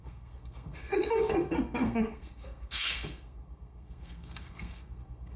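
A woman's voice making a few short sounds without clear words, then a short sharp hiss a little over two and a half seconds in, over a low steady hum.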